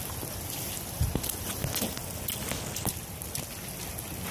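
A toddler's rubber rain boots stepping through mud and shallow puddle water: a handful of short, irregular footsteps, the sharpest about two and three seconds in.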